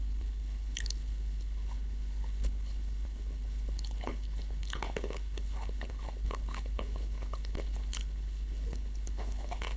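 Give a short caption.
Close-miked chewing and biting of a cookie coated in nut cream: irregular small crunches and wet mouth clicks. A steady low electrical hum runs underneath and is the loudest thing throughout.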